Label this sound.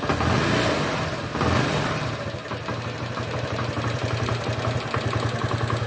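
motorcycle engine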